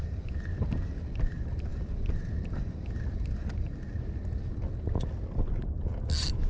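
Spinning reel being cranked to retrieve line: a faint whir that pulses about three times a second with each turn of the handle. It sits over a steady low rumble of wind on the microphone. Near the end comes one short, sharp hiss.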